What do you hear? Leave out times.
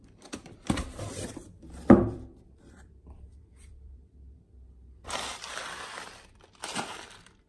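A cardboard rifle box being opened and unpacked.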